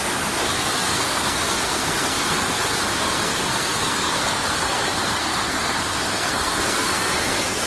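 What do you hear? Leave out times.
Snowmelt-fed mountain stream rushing over rocks in a cascade: a loud, steady roar of whitewater.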